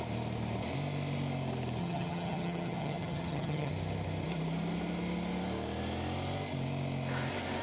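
Motorcycle engine running on the road, its pitch jumping and sliding up and down several times as the revs change.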